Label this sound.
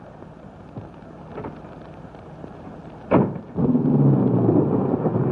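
car engine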